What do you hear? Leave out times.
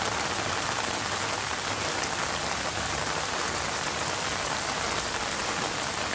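Steady rainfall, an even hiss of drops that keeps up without a break.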